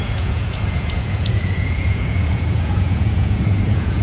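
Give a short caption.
Outdoor forest ambience.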